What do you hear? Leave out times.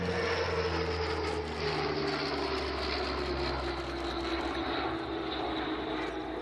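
Military transport aircraft flying past at low altitude, its engines' pitch sliding steadily down as it goes by.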